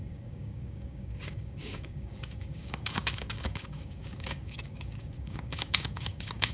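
A deck of cards being shuffled by hand: rapid clicking and rustling of card edges starting about one and a half seconds in, in a few quick runs, over a steady low hum.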